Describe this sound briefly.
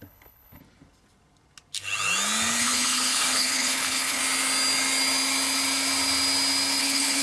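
A few light clicks from handling a silicone mould.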